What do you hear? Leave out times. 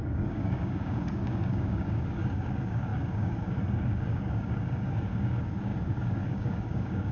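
Newly installed Carrier gas furnace running with its burners lit: a steady low rumble.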